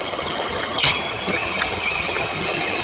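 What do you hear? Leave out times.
A spinning reel during a cast.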